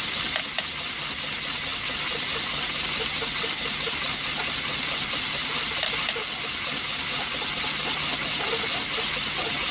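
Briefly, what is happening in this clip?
Steam hissing steadily from the jets of a brass Hero's engine (aeolipile) as its sphere spins at about 4,200 rpm, with a few faint clicks.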